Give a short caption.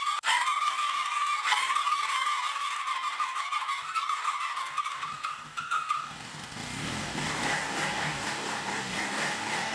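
1983 Honda Magna's V4 engine cranking on its electric starter with a steady whine.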